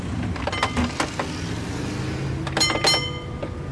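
A2 heritage tram running along its rails, a steady low rumble with a rising whine. A few sharp clicks come about a second in, and two ringing metallic strikes close together about three seconds in.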